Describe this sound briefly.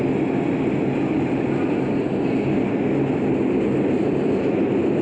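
Large stainless-steel swing sieve running under load, black granular material sifting across its screen deck: a loud, continuous mechanical rumble with a steady low hum.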